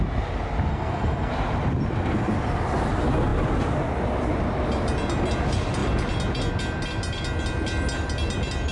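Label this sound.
crossing bell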